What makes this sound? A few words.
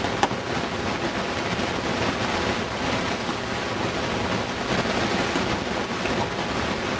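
wind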